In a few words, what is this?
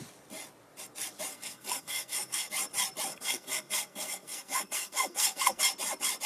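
hacksaw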